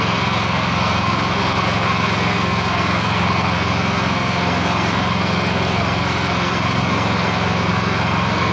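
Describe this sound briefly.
An engine running steadily at an even speed.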